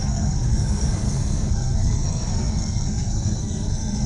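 Interior of a Mercedes-Benz Citaro G articulated diesel bus (Euro 5) driving along at steady speed: low, even engine and road rumble, with a constant high hiss over it.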